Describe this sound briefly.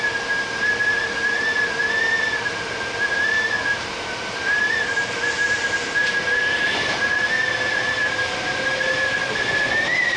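Hankyu commuter train running along the track, heard from inside the front car.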